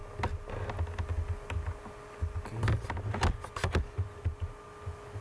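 Irregular sharp clicks and knocks, several in quick succession near the middle, over a faint steady hum.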